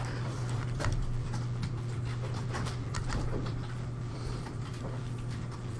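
Calculator keys being pressed: scattered faint clicks, a few sharper ones about a second and a half and three seconds in, over a steady low electrical hum.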